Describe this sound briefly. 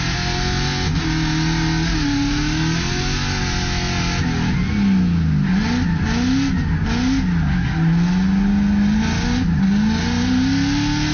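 Drift car's engine revving hard and dropping back over and over as it is driven through a drift, heard from inside the stripped cabin, with a steady hiss of tyre squeal throughout.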